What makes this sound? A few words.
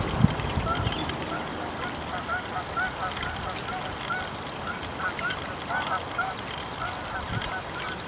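goose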